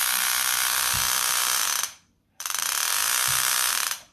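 Solenoid graver handpiece, a 12 V solenoid driven at 19 V, hammering rapidly at its top frequency as a steady buzz. It runs in two bursts, about two seconds and then a second and a half, cutting off sharply between them as the pedal is let off.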